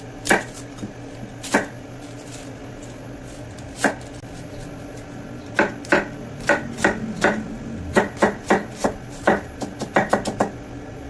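A steel cleaver chopping a red onion on a thick round wooden chopping block. A few widely spaced knocks come first, then a quicker run of chops in the second half.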